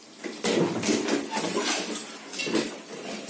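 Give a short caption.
A Great Dane puppy moving about among its chewed-up bedding and scattered debris on a tiled floor.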